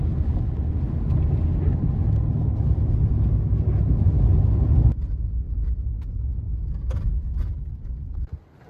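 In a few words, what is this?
vehicle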